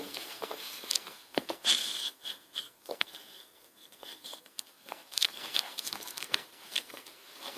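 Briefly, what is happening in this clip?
Cocker spaniel puppy chewing and gnawing on a chew, irregular wet clicking and crackling from its teeth and mouth, with rustling on the carpet.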